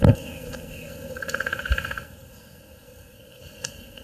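A single sharp knock just after the start, then a small bird's rapid trill lasting under a second, with a faint high whistled bird note and a tiny click near the end.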